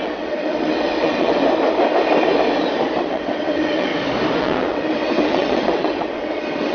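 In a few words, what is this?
steam locomotive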